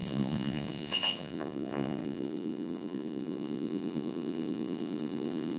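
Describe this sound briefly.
Nankai 7100 series train door sliding shut with a knock.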